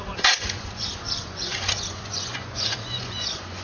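Outdoor street ambience: a steady low hum, a single sharp click about half a second in, and two faint bird chirps near the end.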